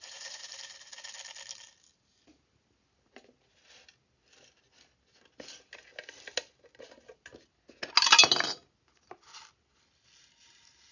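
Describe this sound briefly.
Small slime add-ins being shaken from plastic packets into glass dishes: packets crinkling, and sequins and tiny beads pattering and clinking against the glass, with scattered light clicks.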